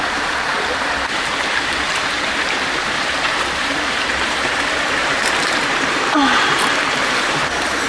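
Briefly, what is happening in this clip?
Steady rushing of a rocky stream, with a few brief pitched sliding sounds over it.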